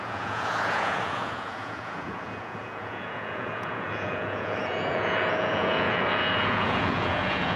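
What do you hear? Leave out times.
Airliner jet engines.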